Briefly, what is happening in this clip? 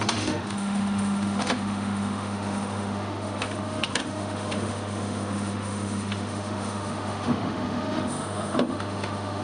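Metal lathe running with an old cast valve body spinning in its four-jaw chuck, a steady motor and gearbox hum.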